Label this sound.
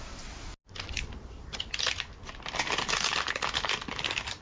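plastic packet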